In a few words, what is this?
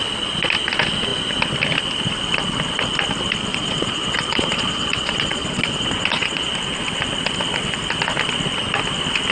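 campfire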